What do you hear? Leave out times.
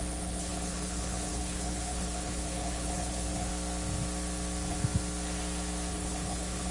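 Steady electrical hiss with a layered mains hum from the sound and recording system.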